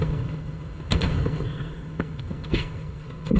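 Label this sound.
computer mouse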